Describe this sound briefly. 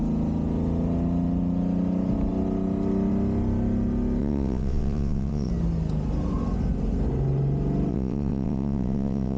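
Ferrari 250 GT Drogo's V12 engine heard from inside the cabin under hard driving. Its pitch climbs and falls sharply again and again as it works through gear changes and corners.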